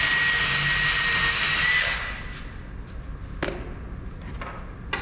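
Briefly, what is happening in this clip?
Cordless drill boring a pilot hole into the wooden beam.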